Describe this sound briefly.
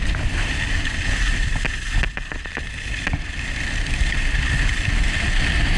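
Skis sliding and scraping over packed groomed snow at speed, a continuous rushing noise.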